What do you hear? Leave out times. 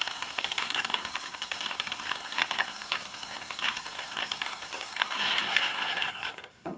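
Clear acrylic plastic gears meshing and clattering in a small electric-motor-driven gear and belt drive model. Two shorter rattling spells come first.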